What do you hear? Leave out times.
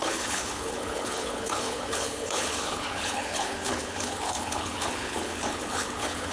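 Spatula stirring and pressing a sticky millet, date and jaggery mixture in a stainless steel pan to break up the date lumps: irregular scrapes and knocks of the spatula against the pan.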